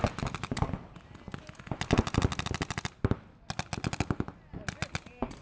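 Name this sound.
paintball marker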